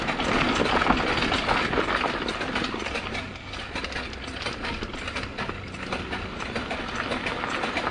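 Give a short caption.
Downhill mountain bike running down a dirt trail.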